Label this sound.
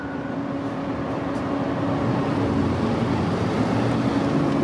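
fire truck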